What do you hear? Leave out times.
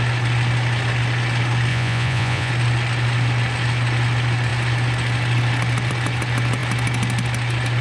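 Metal lathe running under a roughing cut, a carbide-insert tool turning down a rough sand casting: a steady motor hum under the hiss and scrape of the cut.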